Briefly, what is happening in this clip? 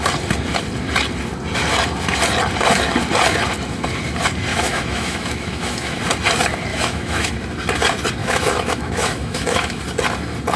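Wooden spoon stirring creamed butter, sugar and egg in a plastic bowl: irregular scraping and knocking strokes against the bowl.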